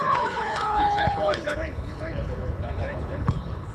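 A long drawn-out cry from one voice, sliding down in pitch over the first second and a half, as players react on the football pitch. After it, fainter outdoor noise with distant voices and a single sharp knock about three and a half seconds in.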